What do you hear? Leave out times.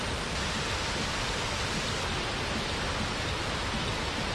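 The Nile rushing over the rock cascades at the head of Murchison Falls, forced through a narrow gorge: a loud, steady roar of white water.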